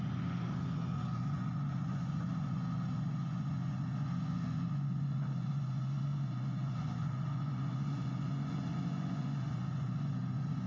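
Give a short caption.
Komatsu hydraulic excavator's diesel engine running steadily under hydraulic load while the arm and bucket dig mud to free the bogged machine.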